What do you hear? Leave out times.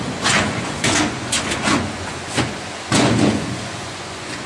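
Sheet-steel locker door and cabinet being handled and fitted, giving a run of metal knocks and clatters.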